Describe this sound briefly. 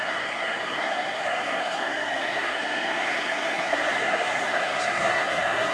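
Radio-controlled scale model trucks running, their onboard sound modules playing a steady diesel engine sound.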